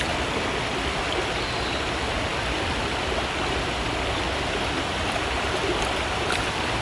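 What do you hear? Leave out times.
Shallow creek water flowing steadily over stones.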